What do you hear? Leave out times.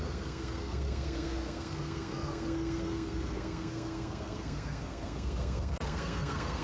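City street traffic noise: a steady low rumble of road vehicles and a bus engine running close by.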